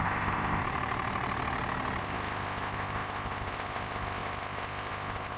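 12-valve Cummins 5.9-litre inline-six turbodiesel idling steadily, heard close up in the open engine bay.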